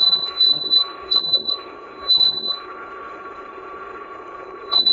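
Electric smokeless grill's control panel beeping as its temperature dial is turned: five short high beeps, four close together and one more near the end. Under them runs the steady whine of the grill's built-in fan, which sounds like a centrifuge.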